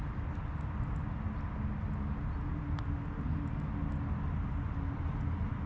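Steady low outdoor rumble with a faint distant engine hum, and a single light click of a putter striking a golf ball about three seconds in.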